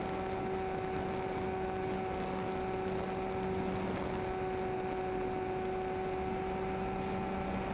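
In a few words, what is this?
model airplane motor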